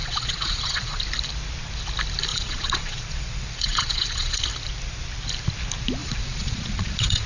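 Lake water splashing and trickling as a hand works in the water beside an inflatable boat to release a caught trout, over a steady low wind rumble on the microphone. A quick burst of clicking and rattling near the end, from handling fishing tackle.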